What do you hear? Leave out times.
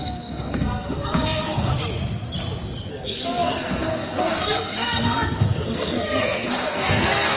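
Basketball game in a gym: the ball bouncing on the hardwood court and sneakers squeaking, with players and spectators calling out over the hall's echo.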